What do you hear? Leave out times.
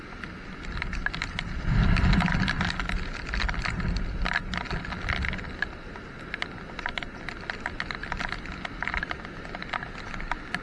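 Rain pattering close to the microphone in irregular taps, over the steady rush of a stream in spate.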